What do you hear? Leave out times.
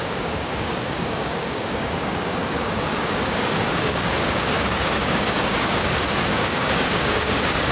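Tiered waterfall spilling over rock ledges into a rocky stream.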